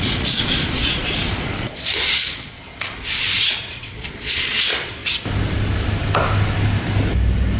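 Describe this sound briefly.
Hand sanding of a wooden knife handle with sandpaper: a series of short, irregular rubbing strokes.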